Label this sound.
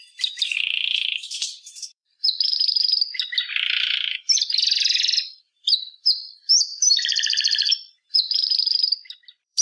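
songbird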